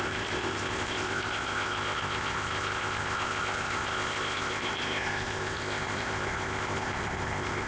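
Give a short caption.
Kubota MU5504 tractor's four-cylinder diesel engine running steadily at low revs, just over 1,000 rpm.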